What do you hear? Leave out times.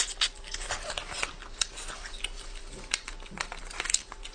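Boiled crayfish being eaten close to the microphone: shells cracked and pulled apart by gloved hands, with sucking and chewing, and many sharp crackles throughout.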